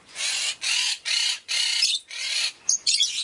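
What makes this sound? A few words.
lovebird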